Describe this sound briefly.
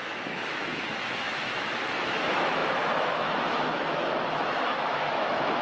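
Twin-turboprop airliner's engines running on the runway.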